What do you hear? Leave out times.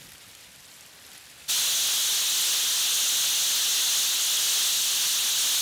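Water running down a tiled fountain wall into a pool.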